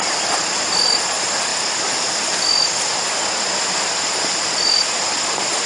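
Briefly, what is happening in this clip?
Steady high-pitched buzzing of an evening insect chorus.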